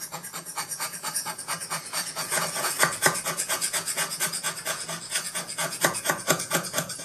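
Hand scraper cutting the cast-iron way surface of a Schaublin 102 lathe compound slide in rapid short strokes, several a second. This is a step-scraping roughing pass, taking the worn surface down.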